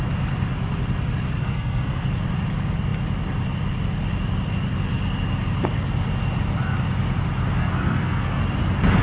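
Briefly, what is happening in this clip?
Steady low outdoor rumble, with no clear single source.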